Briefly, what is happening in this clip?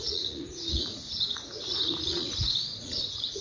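Many small birds chirping on and on in a dense, quick chatter.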